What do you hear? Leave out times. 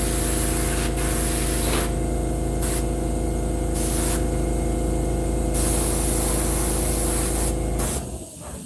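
Airbrush spraying alcohol-based ink onto a latex mask.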